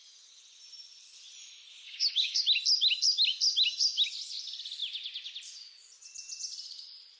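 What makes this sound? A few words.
bird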